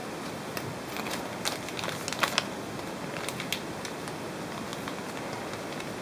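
Clear plastic parts bag crinkling in the hands, with scattered small clicks and taps that are busiest between about one and four seconds in, over a steady hiss.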